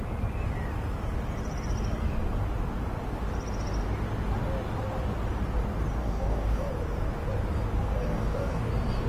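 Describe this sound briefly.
Outdoor nature ambience of birds calling.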